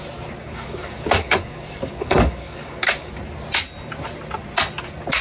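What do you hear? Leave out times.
Hard plastic clicks and knocks as the top cover of a Husqvarna 572 XP chainsaw is fitted over the engine and pressed home, a dozen or so irregular sharp clicks with handling noise between.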